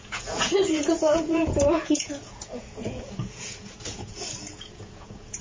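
A person's wordless voice, moaning up and down in pitch for about two seconds, as a reaction to the sourness of a sour-coated candy. Small clicks and rustles of sweets and wrappers are heard around it.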